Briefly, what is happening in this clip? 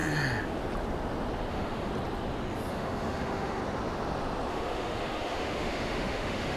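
Steady wash of shallow surf mixed with wind buffeting the microphone.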